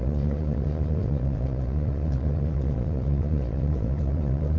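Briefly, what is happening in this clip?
Truck's diesel engine droning steadily from inside the cab while cruising on the highway, mixed with road and tyre noise.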